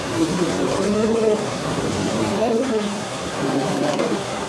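Lifted pickup truck's engine revving hard under load as it churns through deep mud, its pitch rising and falling, with the tires throwing mud and water.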